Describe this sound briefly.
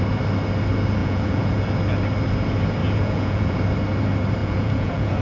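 A machine running with a steady low hum, with a few faint steady higher tones above it.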